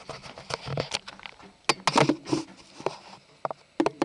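Irregular clicks, knocks and rustling of hands handling things close to the microphone as gear is set up by a radiator.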